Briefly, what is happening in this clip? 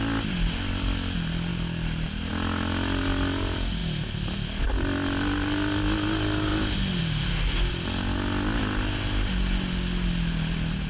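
Motocross dirt bike engine revving up and falling back again and again as the rider works the throttle along the track.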